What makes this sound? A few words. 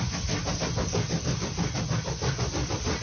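engine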